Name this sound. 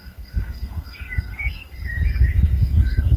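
wind and birds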